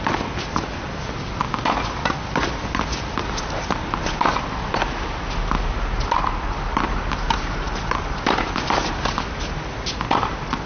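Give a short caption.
Tennis ball hit against a practice wall again and again.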